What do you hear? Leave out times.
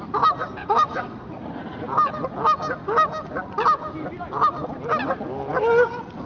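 Waterbirds calling.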